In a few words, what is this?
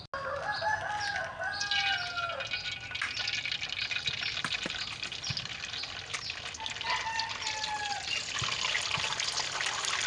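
rooster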